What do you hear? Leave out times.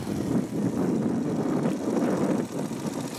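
Supermoto motorcycle engine revving up and down as it is ridden around, pitch rising under acceleration and dropping off between pulls.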